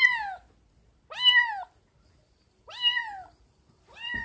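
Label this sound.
kitten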